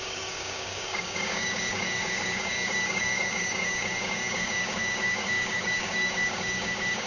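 JGAurora A7 3D printer's stepper motors starting up about a second in and running with a steady high whine, driving the bed during its hardware auto-leveling routine.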